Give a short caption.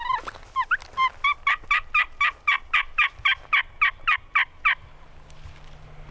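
Turkey calls.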